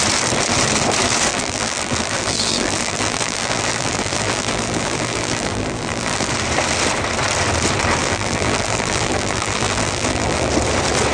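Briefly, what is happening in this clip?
Steady rushing noise of a vehicle driving through storm wind and rain.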